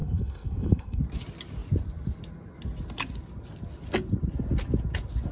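Scattered small metal clicks and scrapes as a hook tool works a cotter pin out of a trailer hub's castle nut, over a low steady rumble.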